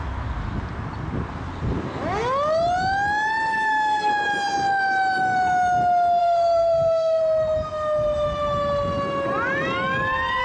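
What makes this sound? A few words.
fire truck siren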